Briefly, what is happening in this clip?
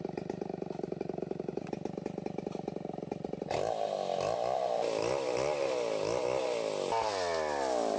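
Stihl 070 two-stroke chainsaw running steadily.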